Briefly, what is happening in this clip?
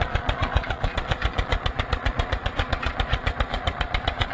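Eicher 242 tractor's diesel engine running steadily with an even, rapid pulsing beat while it pulls a 16-disc harrow through the soil.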